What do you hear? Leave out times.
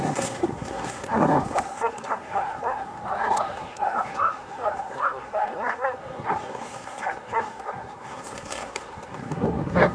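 Indistinct voices of people talking at a distance, in short bursts with pauses, with a few sharp thuds among them.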